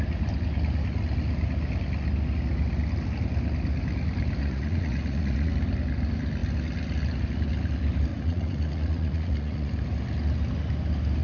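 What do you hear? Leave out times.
Motorboat engines running steadily, a low drone under wind and water noise.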